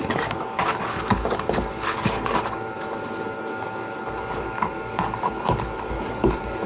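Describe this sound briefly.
Hand leatherwork at the bench.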